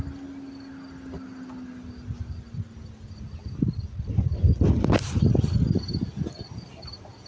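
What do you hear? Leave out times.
Rubber boots stepping along a weathered wooden plank.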